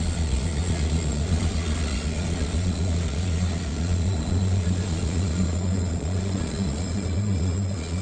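Empty iron ore wagons rolling past on the main line: a steady low rumble and hum of steel wheels on rail.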